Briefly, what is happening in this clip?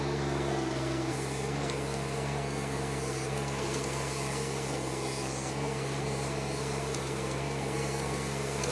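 Chinese mini excavator's small engine running steadily as it works the rake through weeds.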